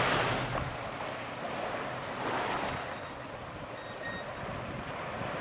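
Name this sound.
ocean waves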